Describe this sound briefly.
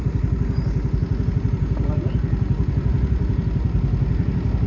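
An engine idling with a steady, rapid, even putter.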